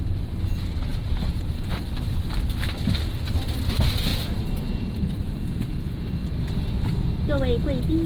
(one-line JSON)
{"title": "Makung Airport, Taiwan - In the cabin", "date": "2014-10-23 19:45:00", "description": "In the cabin", "latitude": "23.56", "longitude": "119.63", "altitude": "30", "timezone": "Asia/Taipei"}